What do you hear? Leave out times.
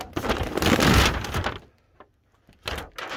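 Plastic mailer bag crinkling and rustling as it is handled.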